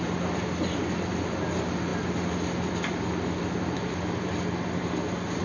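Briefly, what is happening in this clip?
Steady roar of frying on a large iron tawa, with a constant low hum underneath and a few light clicks of a metal spatula against the griddle.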